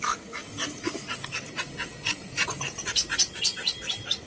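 A dog panting in quick, short breaths, several a second and coming faster in the second half, while rolled on its back in rough play.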